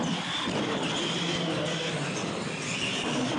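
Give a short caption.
Radio-controlled monster trucks racing, their electric motors and gearboxes whining steadily.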